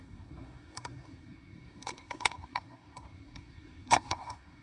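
Scattered small clicks and taps of multimeter test probes and their leads being handled and pushed against the plastic connector of a car blower motor, with one louder click near four seconds in.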